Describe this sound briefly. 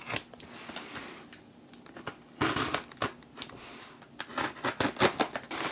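Box cutter blade slicing through packing tape on a cardboard box.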